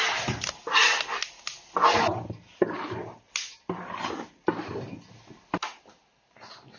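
A metal spatula scrapes and stirs thick nut-flour paste (kuzhu tofu batter) around a large iron wok in repeated strokes, about one a second. Near the end come a few short knocks as the thickened paste is ladled into a stainless steel tray.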